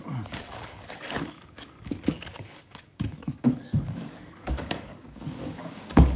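Packaging being handled: polystyrene foam end pieces pulled off a plastic-wrapped projector, with irregular rustling, scraping and small knocks, and one louder low knock a little over five and a half seconds in.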